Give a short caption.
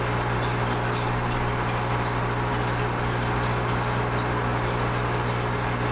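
Aquarium aeration running: air stones bubbling steadily in the tank over the constant low hum of the pump, with faint ticks of bubbles breaking.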